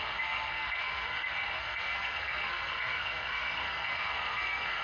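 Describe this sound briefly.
HO scale model freight train rolling past: a steady running noise of wheels on track.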